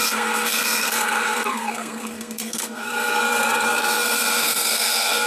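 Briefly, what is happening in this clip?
Wood lathe motor running with a steady whine while a hand-held turning tool cuts into a spinning aromatic cedar bowl, a scraping hiss that swells and fades with each pass.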